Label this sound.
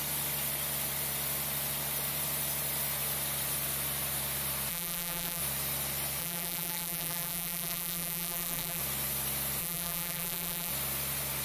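band saw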